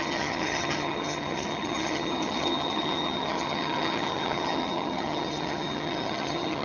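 Airport baggage tractor towing a train of empty baggage dollies past, its engine running and the metal carts rattling as they roll. A steady high tone runs over it.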